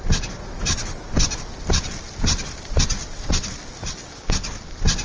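Bed springs squeaking in a steady rhythm, about two squeaks a second, each with a low thump under it. There is a brief pause a little past the middle.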